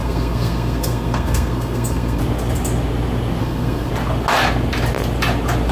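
Small plastic drawer unit clacking sharply once about four seconds in, then clicking lightly, as cats nose and paw at its drawers. Faint small clicks and a steady low hum under it.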